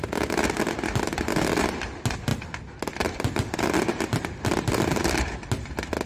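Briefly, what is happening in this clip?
Fireworks display.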